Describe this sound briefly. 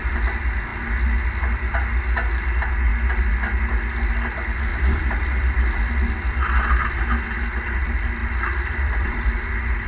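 Tractor engine running steadily while towing a trailed field sprayer, with a heavy low rumble and scattered small rattles.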